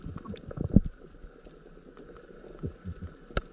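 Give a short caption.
Underwater sea ambience picked up by a submerged camera: a steady hiss with dense, irregular crackling clicks, and a couple of louder knocks.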